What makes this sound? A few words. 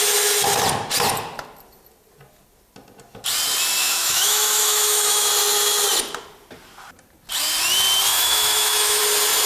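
cordless drill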